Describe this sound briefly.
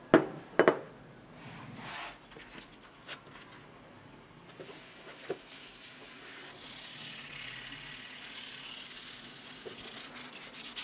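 Sandpaper rubbed rapidly back and forth by hand on an aluminium jig saw gear housing, in long runs of quick even strokes.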